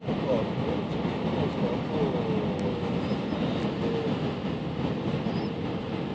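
Steady cabin noise inside an Airbus A319-111 airliner on its approach to landing: the rush of air past the fuselage together with the hum of its CFM56 turbofan engines. The noise cuts in suddenly a moment in and then holds level.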